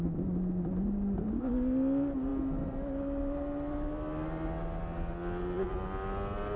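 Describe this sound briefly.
BMW S1000RR's inline-four engine running under way, heard from on the bike with wind rush underneath.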